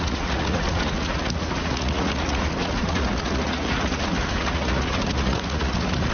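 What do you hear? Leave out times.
Water spray from a pole-and-line tuna boat's sprayers hissing and pattering onto the sea surface like heavy rain, over a steady low rumble, with occasional brief knocks.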